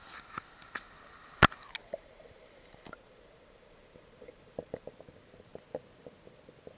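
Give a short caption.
Stream water heard muffled from inside a cheap action camera's waterproof case while it is held underwater.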